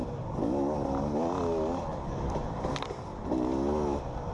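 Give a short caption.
Off-road motorcycle engine heard from the rider's helmet camera, revving up and down continually as the throttle is worked on a tight trail, with scattered sharp clicks and scrapes.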